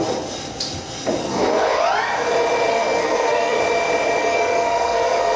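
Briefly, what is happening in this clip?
Spindle of a Mori Seiki MV-1003B vertical machining center running.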